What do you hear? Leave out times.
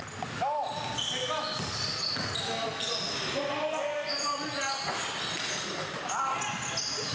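Many voices talking and calling out in an echoing gymnasium, with a basketball bouncing on the hardwood court.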